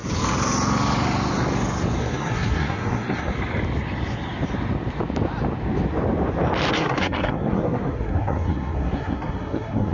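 Semi-truck diesel engine running steadily, with a low heavy rumble throughout. A short burst of hissing comes about six and a half seconds in.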